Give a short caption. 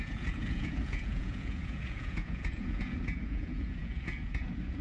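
Class 33 diesel-electric locomotive, with its Sulzer eight-cylinder diesel engine, working a passenger train past. The engine grows louder as the locomotive approaches and is loudest as it goes by. As the coaches roll past there are sharp wheel clicks, and the sound fades as the train moves away.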